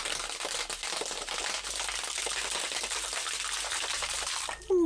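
Metal cocktail shaker being shaken hard, with a large ice cube and orange sorbet rattling inside in a fast, steady clatter. The shaking breaks up the sorbet and chills the drink. Near the end comes a short, loud sound falling in pitch.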